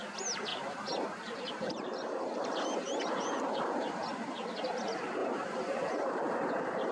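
Jet engines of a twin-engine airliner running as it rolls along the runway: a steady, dense rumble. Many small birds chirp in quick, short notes over it.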